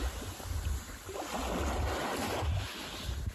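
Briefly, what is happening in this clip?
Small waves washing onto a fine-pebble shore, with two washes of surf hiss.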